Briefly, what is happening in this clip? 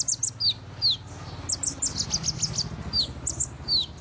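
Van Hasselt's sunbird (purple-throated sunbird) calling.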